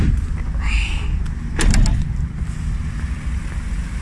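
The van's double rear cargo doors slammed shut one after the other: two heavy metal door thumps about two seconds apart, over a steady low rumble.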